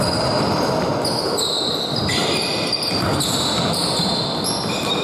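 Basketball game play on a hardwood gym floor: sneakers squeaking repeatedly in short high-pitched chirps, with a basketball bouncing.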